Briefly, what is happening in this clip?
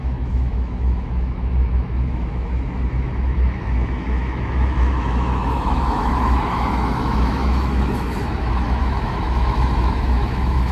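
Scania articulated lorry's diesel engine running as the lorry pulls out of a yard and drives off along the road.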